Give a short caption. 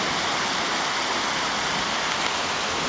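Heavy summer rain pouring down, a steady hiss mixed with muddy floodwater rushing along the street.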